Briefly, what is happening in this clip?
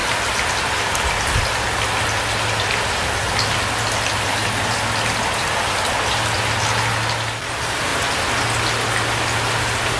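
Steady rain falling, an even hiss of many drops, with a few dull low thumps now and then.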